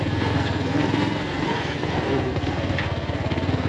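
Bajaj Pulsar 220F motorcycle's single-cylinder engine running steadily under way on a stony dirt track, with a brief click about three seconds in.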